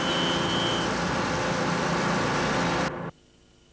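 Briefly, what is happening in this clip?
Steady drone of a lake boat's engine under a constant rushing noise of wind and water.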